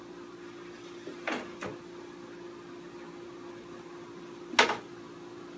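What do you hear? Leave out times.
Ski edge scraper drawn along the steel edge of a ski in a few short, separate strokes.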